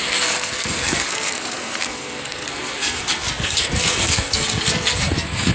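Wind buffeting the microphone: a steady hiss with gusty low rumbles that grow stronger in the second half.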